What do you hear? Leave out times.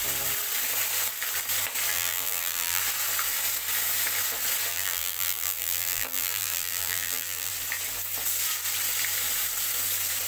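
Bata fish frying in hot soybean oil in an aluminium kadai.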